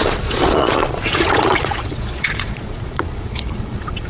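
Soft water sloshing as a caught largemouth bass is lowered by hand into shallow water at a rocky bank to be released, with a few sharp clicks along the way.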